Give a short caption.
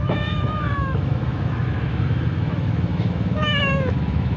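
A cat meowing.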